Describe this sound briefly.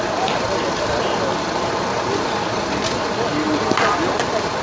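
Indistinct chatter of players and onlookers at a softball field.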